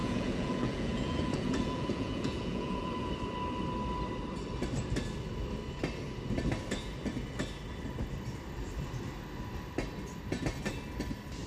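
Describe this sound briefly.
WAP-7 electric locomotive hauling a passenger express past.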